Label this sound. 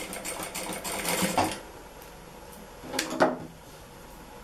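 sewing machine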